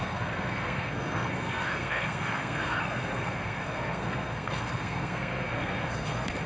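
Ballpark crowd murmur with scattered voices over a steady low hum, then, about six and a half seconds in, one sharp pop as a 93 mph fastball smacks into the catcher's mitt on a swing and miss.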